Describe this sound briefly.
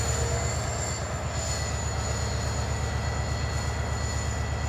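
071-class diesel locomotive's General Motors EMD turbocharged V12 working under power.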